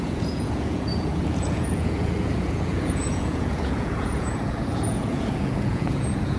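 Steady outdoor street ambience: a continuous low rumble of road traffic, with no distinct single event.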